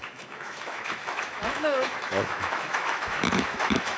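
Audience applause building steadily louder into a standing ovation, with a few sharp knocks near the end as the podium microphone is handled.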